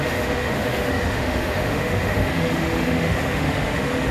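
Steady hum and hiss of shop machinery running, like a cooling fan, with faint constant tones and no change in level.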